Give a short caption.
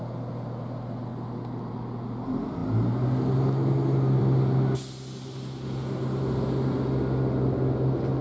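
Chiltern Class 168 diesel multiple unit's underfloor diesel engines idling with a steady hum.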